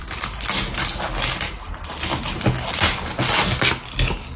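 A trading-card packet wrapper being torn open and crinkled by hand. It makes a run of short, irregular crackles and rustles.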